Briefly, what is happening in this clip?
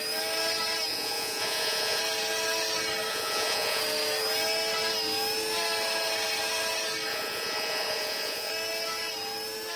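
CNC router spindle milling MDF with a small end mill.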